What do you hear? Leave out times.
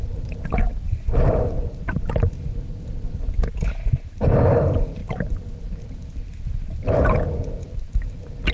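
Underwater recording of a spearfisher swimming.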